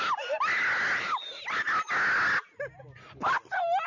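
A person screaming in several loud, high shrieks for about the first two and a half seconds, in alarm at a live land crab being handled; quieter voices follow.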